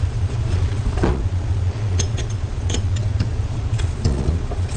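Scattered light clicks and taps as a steel main bearing shell and its cast main bearing cap are handled and the shell is seated in the cap, over a steady low hum.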